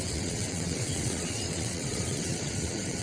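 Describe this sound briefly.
Steady rush of a fast-flowing, swollen river.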